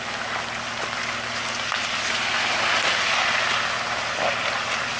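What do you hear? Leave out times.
Jeep Wrangler crawling slowly over loose gravel and sand: a faint, steady low engine hum under a continuous crackle of tyres on gravel, with a few sharp clicks of stones.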